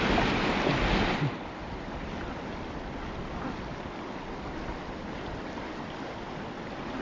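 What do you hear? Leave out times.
Fast-flowing river water rushing.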